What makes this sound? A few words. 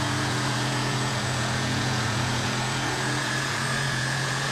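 power saw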